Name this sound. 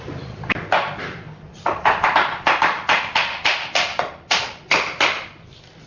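hammer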